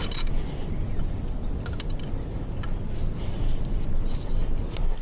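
Close handling noise: camouflage clothing rubbing near the microphone with a few sharp clicks of gear being handled, near the start, about two seconds in and about five seconds in.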